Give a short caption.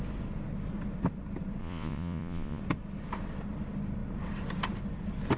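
Cybex Cloud T infant car seat being handled and fitted in a car's back seat: scattered sharp plastic clicks and knocks at irregular moments, over a steady low hum in the car.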